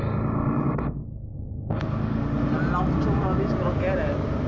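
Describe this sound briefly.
Inside a moving city bus on wet roads: steady engine and road rumble with tyre noise.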